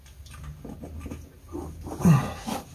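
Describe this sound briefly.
Hand tools on a long extension clinking and knocking against the underside of the car as bolts are worked, in scattered separate strokes, with a few short voiced grunts of effort.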